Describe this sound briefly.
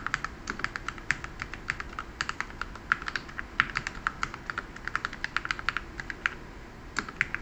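Typing on a Gamakay 87 mechanical keyboard fitted with TTC Orange linear switches lubed with 205g0, a fast continuous run of keystrokes.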